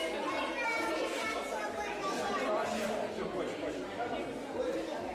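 Indistinct chatter of many overlapping voices, children's among them, in a large hall.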